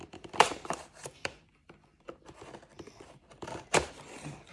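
A small paint set's packaging being handled and opened: crinkling with a run of sharp clicks and snaps, the loudest about half a second in and near the four-second mark.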